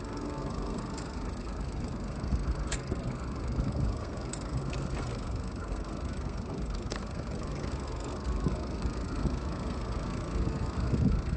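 Juiced Scorpion X e-bike with a sidecar riding along at seven to eight miles an hour: a steady rumble of its 20 by 4 fat tyres and the ride, with a few light ticks.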